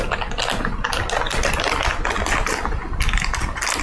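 Hands taking a new MOSFET out of its packaging: a quick, irregular run of light clicks and rattles from handling small plastic-packed parts.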